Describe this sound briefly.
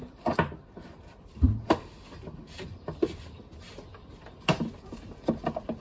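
Scattered, irregular clicks and knocks with a few low thuds.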